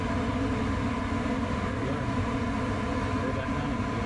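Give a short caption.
Gas furnace inducer motor running with a steady hum while the hot surface igniter heats.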